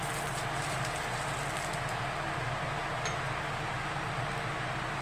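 Steady low hum with a hiss over it from a gas stove burner heating an aloo paratha on a hot iron tawa, with a couple of faint light clicks of a steel spoon against an oil bowl in the second half.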